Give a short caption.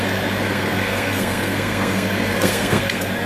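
Airbrush spraying paint in two bursts.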